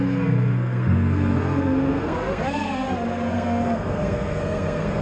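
FPV quadcopter's electric motors whining, the pitch swinging with throttle: a quick rise and fall about two and a half seconds in, then a steadier whine.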